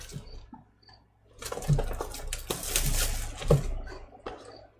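Crinkling and rustling of a shrink-wrapped cardboard trading-card box being handled, in uneven stretches with a few small knocks, loudest from about one and a half seconds in.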